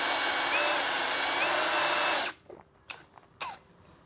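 DCK KDJZ03-13 cordless brushless drill in second gear, boring a 7 mm metal bit through a 10 mm steel plate: a loud steady high whine with a cutting hiss, its pitch stepping up twice. It stops abruptly about two and a half seconds in, followed by two short knocks.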